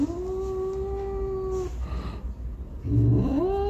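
Domestic cat meowing: one long, drawn-out, steady meow lasting nearly two seconds, then a shorter rising meow near the end.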